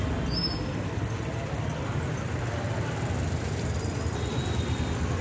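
Busy street noise: a steady low rumble of traffic with indistinct crowd voices.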